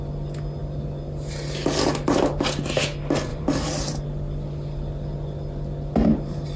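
A metal spoon scraping and clinking against a metal bowl while scooping thick glaze, several scrapes and clicks over about two and a half seconds, then a single louder knock about five and a half seconds in. A steady low hum sits underneath.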